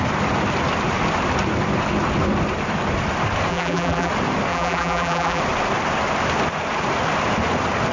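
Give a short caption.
Torrential rain mixed with hail pouring down in a steady, dense hiss.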